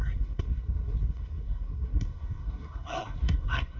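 Heavy wind rumble on the microphone, with a few sharp thuds of a football being kicked and players shouting across the pitch about two and a half seconds in.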